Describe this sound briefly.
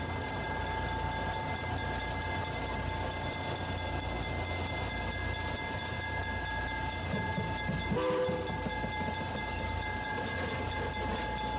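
A small diesel switcher locomotive running with a steady low engine throb.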